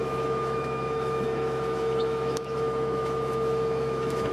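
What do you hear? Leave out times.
A Kubota tractor's engine runs steadily with a whine from the hydraulics driving a three-point log splitter.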